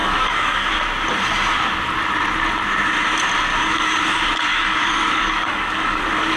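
Ice hockey play: skate blades scraping and carving on the ice, with several sharp clacks of sticks and puck, the loudest about four and a half seconds in, over a steady low hum of the rink.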